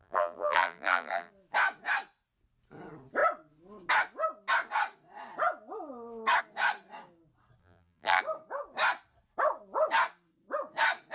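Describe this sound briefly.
A Pembroke corgi puppy and a small long-haired dog barking at each other, sharp barks in quick runs with growling between them.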